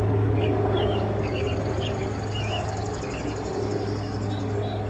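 Cessna 208B Caravan's single turboprop engine and propeller flying past, a steady low drone that slowly fades as the plane moves away. Small birds chirp and an insect trills in rapid pulses.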